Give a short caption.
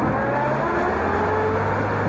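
Chevrolet Niva's engine revving up and down repeatedly, its pitch rising and falling again and again, as the car sits bellied on its axle in a rut and tries to pull free.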